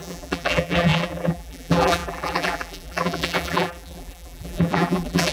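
Multimeter test leads with crocodile clips being handled and plugged into the meter's jacks on a tabletop: a string of separate sharp clicks and knocks.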